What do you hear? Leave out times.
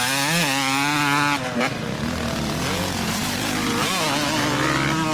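Motor vehicle engines revving and going by, their pitch rising and falling again and again.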